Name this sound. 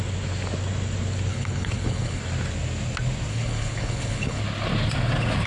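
SUV engine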